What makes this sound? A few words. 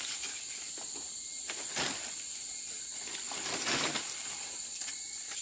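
hiss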